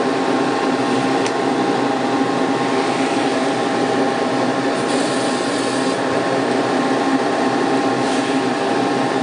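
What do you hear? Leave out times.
A small electric motor runs steadily with a humming whine, and four short hisses break in over it.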